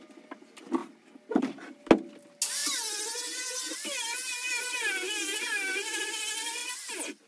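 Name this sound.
angle grinder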